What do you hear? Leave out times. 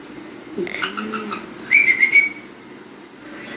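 Male cockatiel talking.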